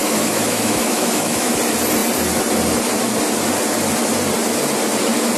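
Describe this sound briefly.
Steady rush of wind and road noise over a bus's diesel engine running at highway speed, heard from inside the cab of an Ashok Leyland bus with a CRS engine, with an uneven low rumble underneath.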